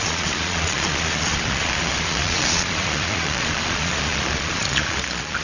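Steady hiss of rain. Near the end, tea starts trickling from a metal kettle into a wooden cup.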